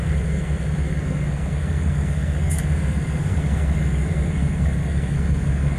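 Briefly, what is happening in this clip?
Alexander Dennis Enviro400 MMC double-decker bus heard from inside the passenger cabin: a steady low engine drone.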